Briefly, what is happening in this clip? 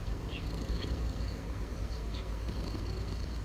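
Domestic cat purring steadily while its head is stroked, a sign of a relaxed, content cat.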